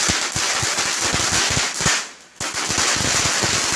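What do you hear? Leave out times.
Fountain firework spraying sparks with dense, rapid crackling.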